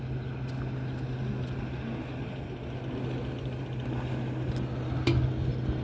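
Steady low engine hum over outdoor ambience, with a sharp click about five seconds in.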